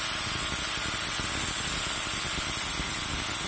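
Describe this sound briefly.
Electric angle grinder with an abrasive disc grinding the surface of a steel pipe: a steady hissing grind over the motor's whine, held at an even pressure.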